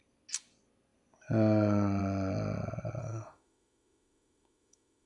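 A man's drawn-out wordless vocal sound, a low 'uhhh' or hum held at one steady pitch for about two seconds, a little over a second in. A single short click comes just before it.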